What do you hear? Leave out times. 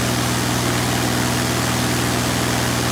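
UL Power UL520iS six-cylinder air-cooled aircraft engine and its propeller running at high power on a static ground run, holding steady at about 2,430 rpm. The drone is loud and unchanging, heard from inside the cockpit.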